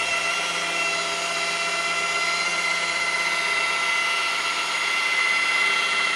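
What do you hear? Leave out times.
Electric polisher with a foam pad buffing an epoxy-resin surface.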